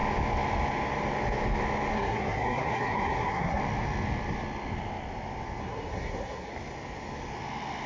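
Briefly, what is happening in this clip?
Ducane heat pump outdoor unit running in heat mode: a steady hum of the compressor and condenser fan.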